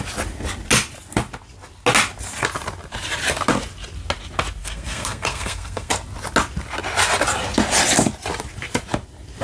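Plastic Blu-ray case and its glossy card slipcover being handled: a string of sharp clicks and knocks with crinkling and sliding in between.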